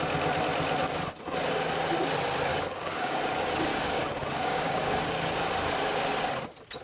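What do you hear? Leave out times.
Domestic sewing machine running at a steady speed while free-motion quilting through layered fabric and batting.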